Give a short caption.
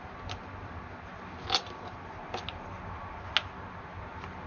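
Plastic clicks and handling knocks as the wing nut is turned and the air filter cover is lifted off an Echo PB-250LN leaf blower: a handful of separate short, sharp clicks.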